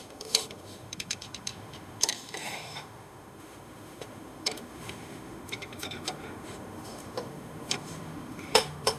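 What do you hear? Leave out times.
Metal clinking and rattling.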